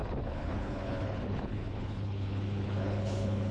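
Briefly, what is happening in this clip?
BMW G 310 GS single-cylinder motorcycle engine running under way.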